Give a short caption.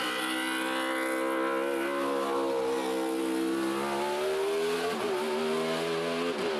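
Open-cockpit sports-prototype race car's engine at high revs.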